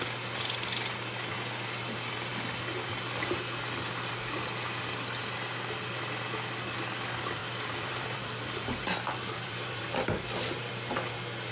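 A steady hiss over a low hum, with a few short knocks and rustles about eight and a half and ten seconds in as the phone is handled.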